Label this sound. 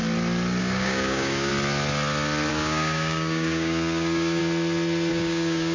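scooter engine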